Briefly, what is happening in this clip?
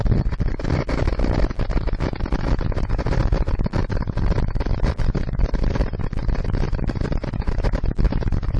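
Loud wind rush and buffeting on the microphone of a motorcycle-mounted camera at road speed: a dense, steady rumble with constant rapid crackling gusts.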